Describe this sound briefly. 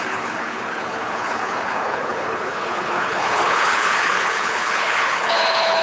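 Road traffic passing close by: school buses and cars driving past.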